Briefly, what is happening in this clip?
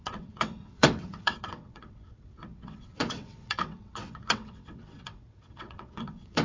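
Irregular metallic clicks and taps of a hand tool working loose the pilot tubing fitting on a Honeywell intermittent-pilot gas valve.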